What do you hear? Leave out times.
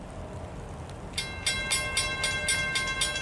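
Rain falling.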